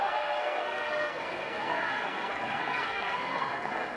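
Theatre audience applauding and cheering, with many voices calling out over the clapping.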